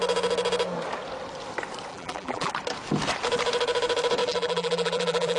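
Electric fish shocker buzzing in fast, even pulses while its pole is in the water. The buzz breaks off for about three seconds, leaving a few knocks and clicks, then resumes, and there is a sharp knock right at the end.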